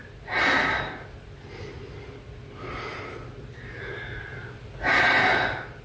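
A woman's breathing during side-lunge exercise: two short, louder breaths about half a second in and near the end, with fainter breaths between.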